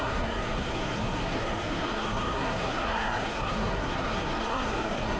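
Rolls-Royce Trent 1000 engines of a Boeing 787-9 airliner on final approach at low landing thrust: a steady jet rumble with faint whine tones running through it.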